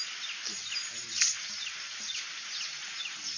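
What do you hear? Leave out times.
Outdoor natural ambience.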